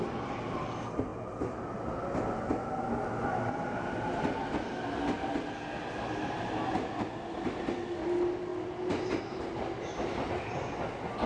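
Electric commuter train moving along the platform: steel wheels clacking over rail joints, under a motor whine that shifts slowly in pitch.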